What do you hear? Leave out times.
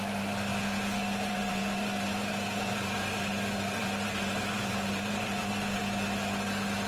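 Beko front-loading washing machine running, its drum turning with a steady motor hum.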